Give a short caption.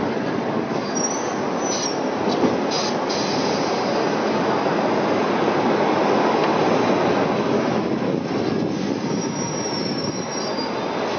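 Hong Kong double-decker tram running along its street tracks, heard from the upper deck: a steady rumble and rattle of the car on the rails.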